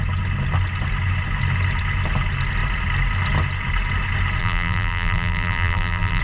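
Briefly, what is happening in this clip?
Kinner radial engine of a Bird biplane running steadily at low power while the plane taxis on grass, with its propeller.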